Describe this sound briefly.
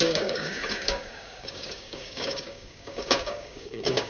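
Aluminium extension ladder clanking and creaking as someone climbs its rungs, a few irregular knocks spread through the climb.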